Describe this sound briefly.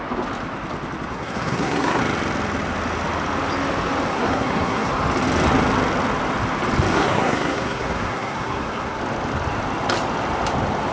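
Honda Super Cub 50's small four-stroke single-cylinder engine running on its stand, its revs rising and falling several times as the throttle is opened and let back, with a few sharp clicks along the way. It is a running check on an old, neglected bike.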